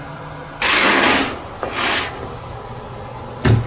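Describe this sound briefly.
A toy garbage truck being handled: two faint ticks.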